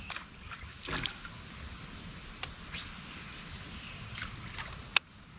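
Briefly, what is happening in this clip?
Small fishing boat on a pond: a steady low rumble of wind and water with scattered light clicks and knocks from handling tackle.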